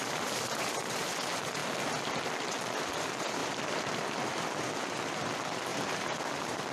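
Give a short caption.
Steady rain falling on muddy garden ground and puddles.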